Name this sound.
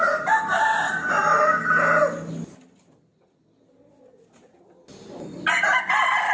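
rooster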